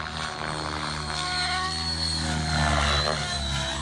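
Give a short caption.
Align T-REX 700E electric RC helicopter flying aerobatics: its rotor blades and motor run continuously, the pitch rising and falling as it swoops and turns.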